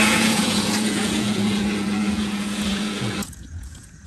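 Electric mixer grinder running steadily with a constant motor hum as it grinds spices, then cutting off suddenly about three and a half seconds in.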